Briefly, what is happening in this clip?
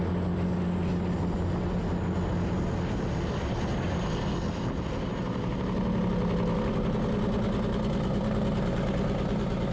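Semi-truck's diesel engine running steadily while hauling a heavy lowboy load.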